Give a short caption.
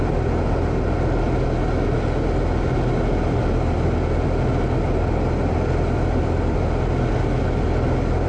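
Old Cessna's single piston engine and propeller droning steadily in level cruise, with a constant rush of wind noise over the cowl-mounted camera.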